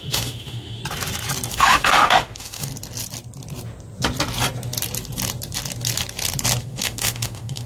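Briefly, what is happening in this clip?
Thin plastic accessory bags crinkling and rustling in the hands.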